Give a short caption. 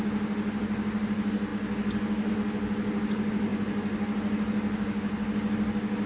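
A steady low hum with a slight even pulse, from a machine or appliance running in the room. A few faint paper taps and rustles come as pieces are pressed onto a card.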